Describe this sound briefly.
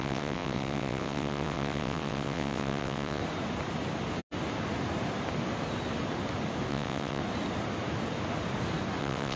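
Steady rushing of a swollen river in flood, its water risen after what is taken to be a cloudburst upstream.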